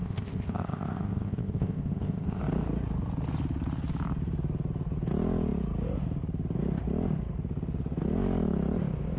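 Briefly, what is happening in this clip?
Dirt bike engine heard close up on a helmet-mounted camera while riding a wooded trail, revving up and falling back again and again over a steady rumble.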